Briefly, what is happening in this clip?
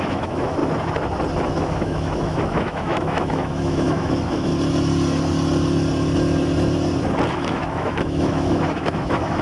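Motorcycle engine running steadily while riding, its pitch rising and easing a little with speed, with wind buffeting the microphone.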